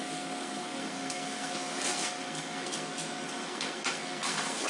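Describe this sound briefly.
Ultrasound scanner console: about half a dozen sharp clicks of its controls as a head-circumference measurement is set and the image saved.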